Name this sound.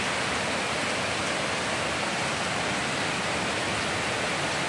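rain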